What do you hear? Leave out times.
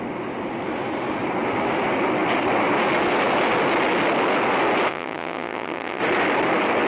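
Subway train rushing past.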